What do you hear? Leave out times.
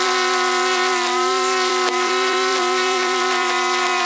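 String trimmer running at high speed while cutting the grass edge along a concrete path.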